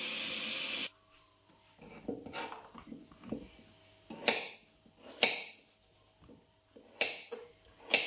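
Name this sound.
water, knife chopping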